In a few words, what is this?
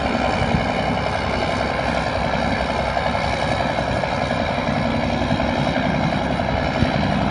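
boat engine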